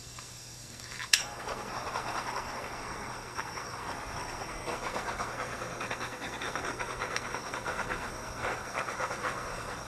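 Rhythmic swishing: a gloved hand rubbing and smearing wet acrylic paint back and forth across the canvas, with a sharp click about a second in.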